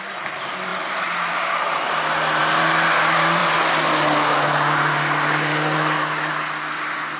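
Suzuki Swift rally car passing at speed on a wet tarmac stage. The engine note holds steady under load with a rush of tyre and road noise, growing to loudest about halfway through as the car goes by close, then fading as it pulls away into the next bend.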